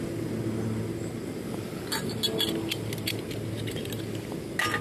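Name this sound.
gas stove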